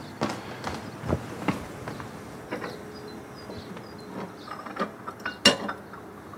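Light, scattered clicks and knocks of objects being handled and set down, with one sharper click about five seconds in.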